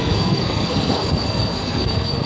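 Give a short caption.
Passenger train braking into a station: wheels rumbling on the rails with a steady high-pitched squeal.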